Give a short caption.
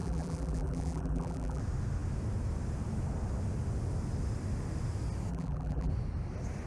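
Loud, steady rush of freefall wind, the airflow buffeting the skydiver's camera microphone.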